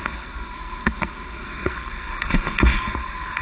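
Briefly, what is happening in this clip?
Rushing airflow over an action camera during a tandem paraglider flight: a steady windy rush with low rumble, broken by occasional sharp clicks and knocks, a few of them in quick pairs.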